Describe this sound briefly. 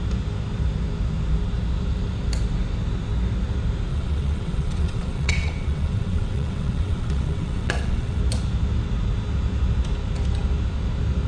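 Boyar Schultz H612 surface grinder running: a steady hum with a low rumble from its 1 hp three-phase spindle motor. A few sharp clicks and knocks come through it.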